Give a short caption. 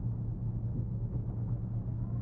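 Steady low hum of a passenger motor ship's diesel engine running under way, with an even hiss of wash and wind over it.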